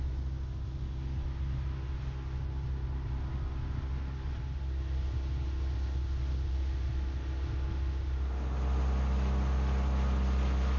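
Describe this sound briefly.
Honda BF15 four-stroke outboard motor running at speed on an inflatable boat, a steady engine hum with water rushing past the hull.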